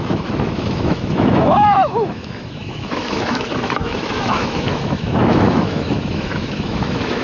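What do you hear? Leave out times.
YT Tues Core 4 29 downhill mountain bike ridden down a dirt trail: a steady rough rush of tyres on dirt and stones with the bike rattling over the bumps. Wind buffets the microphone throughout.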